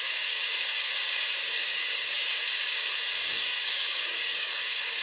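LPG-oxygen jeweller's torch with a size 7 tip burning at high regulator pressure: a steady, loud hiss of a hard, hot flame played on scrap silver in a crucible to melt it.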